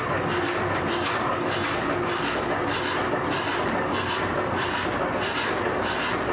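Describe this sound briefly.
1925 two-cylinder, 40 hp Brons slow-running engine running steadily, with an even, rhythmic knocking beat.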